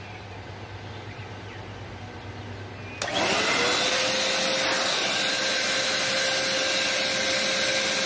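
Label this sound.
paint sprayer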